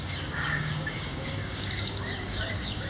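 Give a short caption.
Small birds chirping.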